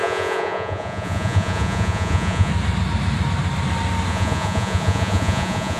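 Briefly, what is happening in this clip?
Freight train passing close by.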